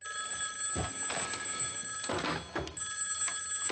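A rotary desk telephone ringing twice, each ring a steady multi-tone bell lasting about two seconds and one second, with a short pause between. The second ring stops just before the end with a knock as the receiver is lifted, and there are a few soft knocks and paper rustles from handling a folder in between.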